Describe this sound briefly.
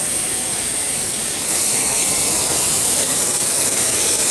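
Mountain stream rushing over rocks in rapids, a steady rush of water.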